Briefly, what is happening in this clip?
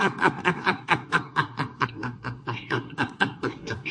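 A man laughing.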